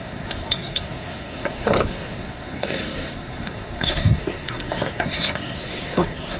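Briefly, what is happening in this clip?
Irregular clicks and knocks of a rebar lever bar being handled in an aluminum pipe while twisting a rope torsion spring tight.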